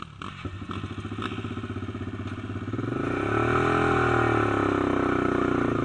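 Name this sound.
ATV engine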